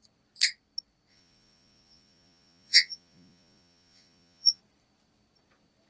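Toenail nippers cutting through a thick toenail damaged by psoriasis and fungus: two sharp snaps a little over two seconds apart, with a couple of faint ticks between.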